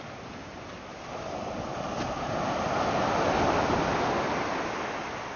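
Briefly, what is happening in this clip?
Ocean surf breaking and washing up a sandy beach.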